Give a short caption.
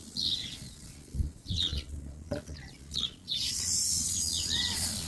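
Small birds chirping over and over, with the lower clucking calls of chickens now and then.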